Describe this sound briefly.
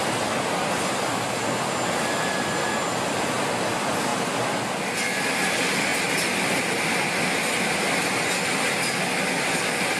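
Steady, loud machinery noise of a poultry processing line, with the overhead shackle conveyor and plant equipment running.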